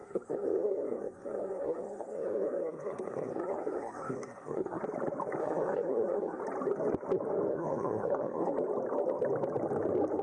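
Continuous muffled gurgling and bubbling of water, heard underwater, with many small clicks and pops.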